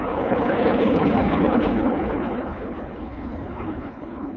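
Jet noise from a CF-18 Hornet's twin engines as it passes, swelling to a peak with a rapid crackle about a second in, then fading away.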